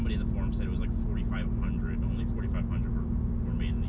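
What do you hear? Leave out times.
Inside the cabin of a BMW M2 Competition cruising at a steady speed: a constant low drone from its twin-turbo straight-six and road noise, under people talking.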